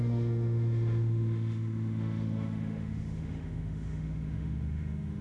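A motor switches on abruptly and runs with a loud, steady low drone at a constant pitch.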